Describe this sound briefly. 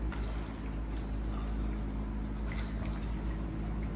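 Hot tub water churning with a steady pump hum underneath, and a few short splashes and knocks as a person climbs out onto the wet deck.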